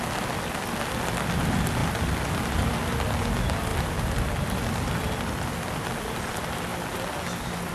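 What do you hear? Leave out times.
Steady rain falling on a wooden deck and open water.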